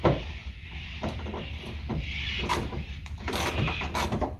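Irregular clicks and knocks of hand tools and plastic and metal bumper parts being handled as a car's front bumper is taken off. A sharp knock comes just after the start, and a quick run of clicks comes a little past halfway.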